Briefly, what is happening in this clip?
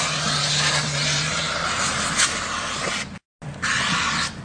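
Handheld fire extinguisher discharging onto a burning pickup truck's front end: a long, loud hiss.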